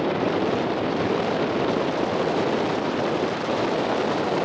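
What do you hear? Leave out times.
Steady rush of wind and water heard from a moving boat, with wind blowing on the microphone.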